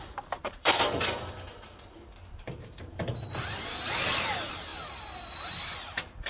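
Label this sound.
drill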